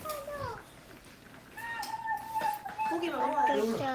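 A young child's voice: a short call, then a long held high note for about a second, then quick chattering syllables near the end.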